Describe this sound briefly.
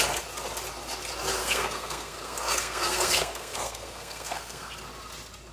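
An Aurora slot car running laps on a small oval track.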